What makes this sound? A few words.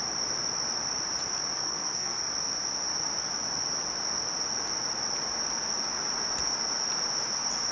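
insects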